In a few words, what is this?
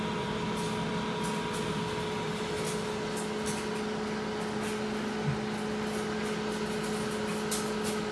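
oven fan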